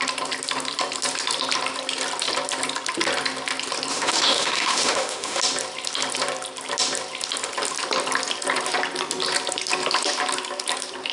Mériel, France - Water Flowing on a metal collector in the Abandoned Quarry
Il y a une source dans les carrières abandonnées d'Hennocque.
Une plaque de tôle a été placé de façon à récupérer l'eau et à l'amener dans un tonneau.Le tout est recouvert de calcaire depuis des décennies.
Some of the tunnels of the abandonned Quarry Hennocque are flooded.
Here the water felt on a kind of gutter that go into a drum
which is completely calcified, to collect it.
/zoom h4n intern xy mic
5 January, ~10:00